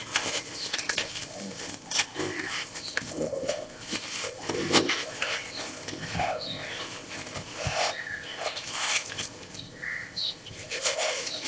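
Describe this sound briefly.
Dry red sand-cement chunks crushed and crumbled by hand: irregular crisp crunches and crackles with grit pattering down, the crunching continuing throughout with sharper cracks now and then.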